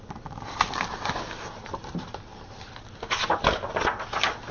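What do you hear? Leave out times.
Paper pages of a picture book rustling and flapping as they are handled and turned.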